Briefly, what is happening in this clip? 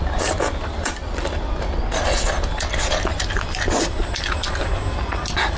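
Close-miked chewing and biting of rice noodles and braised pig trotter, with many short, wet mouth clicks and smacks scattered throughout.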